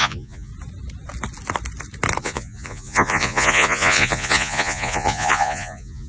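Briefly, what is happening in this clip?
Thick slime squeezed into a metal strainer and pressed out through its holes in strands, crackling and squelching with many small pops and clicks.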